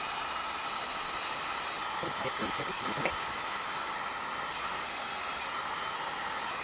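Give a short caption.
Electric heat gun running steadily on its 1000-watt setting: an even rush of blown air with a constant motor tone.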